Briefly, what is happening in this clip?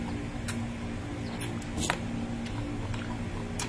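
Close-up eating sounds of a person picking at cooked crab with the fingers: a handful of sharp clicks and smacks from the shell and the mouth.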